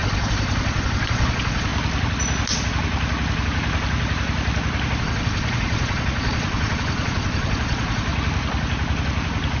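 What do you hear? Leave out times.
Shallow stream trickling steadily over its bed.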